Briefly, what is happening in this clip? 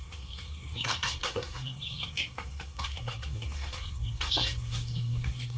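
Young chicks peeping softly, with frequent small clicks and taps from pecking and scratching.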